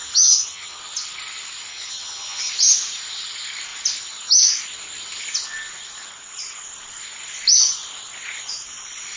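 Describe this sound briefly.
Steady high-pitched drone of insects in the trees.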